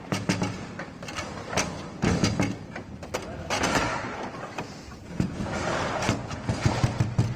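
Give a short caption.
Table football (foosball) in fast play.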